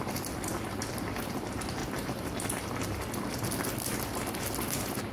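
Pot of chicken adobo boiling on a gas stove: a steady bubbling with many small pops.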